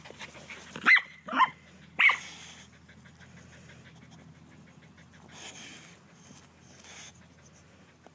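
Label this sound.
dog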